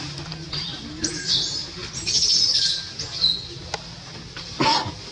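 Several short, high-pitched chirping calls in a row, then a sharp click near the end.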